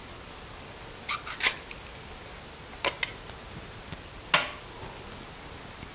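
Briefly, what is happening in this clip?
A spoon clinking and scraping against the inside of an opened metal soup can as thick condensed soup is worked out into a bowl: a few short, scattered clicks and scrapes.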